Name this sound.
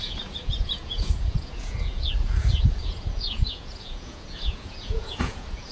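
birds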